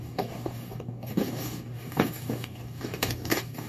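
A cardboard shipping box being pulled open by hand: crinkling and tearing of packaging with several sharp clicks and knocks, about one a second.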